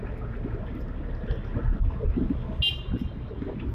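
Steady road and motor rumble heard from inside a small open passenger cart on the move, with scattered knocks and rattles. A short, high-pitched toot sounds just before three seconds in.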